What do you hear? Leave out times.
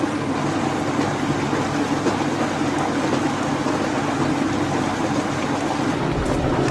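Hollander beater running: a steady motor hum under the swishing churn of cotton-rag and harakeke pulp slurry circulating round its tub.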